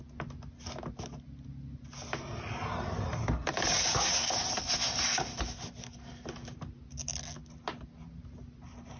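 Plastic scoring tool drawn along cardstock in the grooves of a scoring board: a faint, dry scrape, longest and loudest from about two and a half to five and a half seconds in, with a few small clicks as the paper is shifted.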